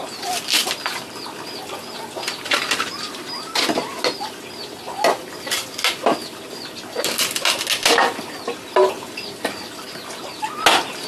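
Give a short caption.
Machete chopping and splitting firewood logs.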